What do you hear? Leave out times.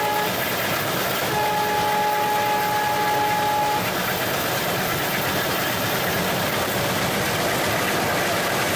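Alco WDM3A diesel locomotive running at about 100 km/h, heard from inside its cab: a steady, loud mix of engine and wheel-on-rail noise.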